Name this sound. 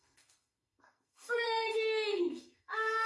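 child voice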